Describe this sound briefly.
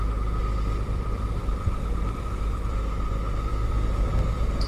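A fishing trawler's inboard engine running steadily under way: a loud, even drone with a constant high whine over it, mixed with the wash of rough water at the stern.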